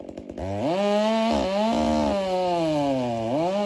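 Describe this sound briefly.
Stihl gas chainsaw cutting through a big white oak log, sawdust flying.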